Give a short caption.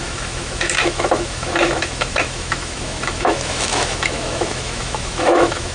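Irregular small clicks, taps and scrapes of hands handling stripped wire leads and poking them into the slots of a plug-in power meter's outlet.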